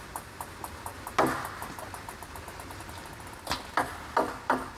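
Table tennis serve: one sharp knock of the celluloid-type ball about one and a half seconds in, then near the end a quick run of light clicks as the racket strikes the ball and it bounces on the table. The serve is a left-sidespin short serve, meant to bounce twice on the far side.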